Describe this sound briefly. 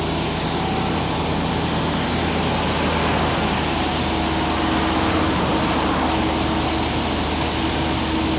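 Car driving steadily at speed, heard from inside the cabin: a constant engine hum under road and wind noise.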